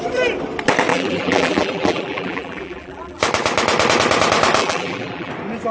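Small-arms gunfire: a few single shots about half a second in, then a long automatic burst of about a dozen shots a second lasting about a second and a half, starting around three seconds in.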